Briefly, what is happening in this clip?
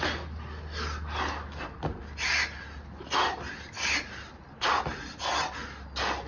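A man's hard, rapid breathing while doing burpees.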